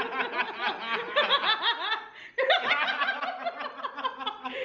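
A woman and a man laughing hard together, in quick repeated pulses, with a short break about two and a half seconds in before the laughter picks up again.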